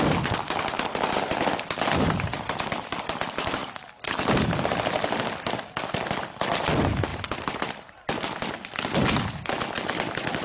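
Strings of firecrackers going off in a dense, rapid crackle of bangs, with heavier booms every couple of seconds and two brief lulls, about three and a half and seven and a half seconds in.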